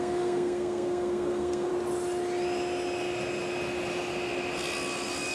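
Table saw running at full speed with a steady hum. From about halfway in, a higher whine and hiss join as the blade cuts through a 3/4-inch plywood panel pushed on a crosscut sled.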